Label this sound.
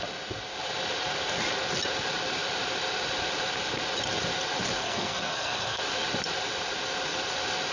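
workbench handling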